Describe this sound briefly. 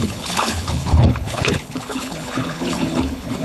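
Clothes being hand-washed in a metal basin: water sloshing and trickling as wet cloth is worked and wrung, with many scattered small clicks and knocks.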